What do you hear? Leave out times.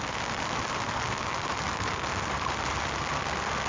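Jet airliner on approach, heard from a distance as a steady rushing noise that grows slowly louder, with a light scatter of small crackles over it.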